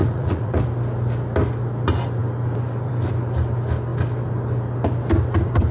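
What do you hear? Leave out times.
Large kitchen knife chopping fresh herbs on a plastic cutting board: quick, irregular knocks of the blade on the board, in runs of several strokes, over a steady low hum.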